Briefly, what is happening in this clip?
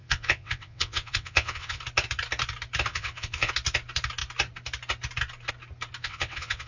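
Typing on a Royal Kludge RK100 Pro, a CNC-aluminium-cased 96% mechanical keyboard with stock Gateron Brown tactile switches, PBT keycaps and no internal dampening, a build the reviewer finds pingy.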